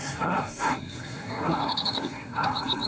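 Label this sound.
breathing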